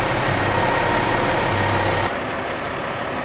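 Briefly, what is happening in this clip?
Fire engine's diesel engine running steadily, a heavy drone with a low hum.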